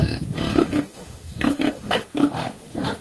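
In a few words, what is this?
pig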